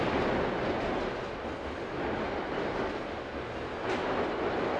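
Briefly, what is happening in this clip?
Train passing over the steel-girder railway bridge overhead.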